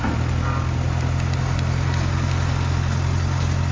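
A quarry derrick crane's engine running steadily with a low, even hum while the crane handles a cut marble block on its wire rope.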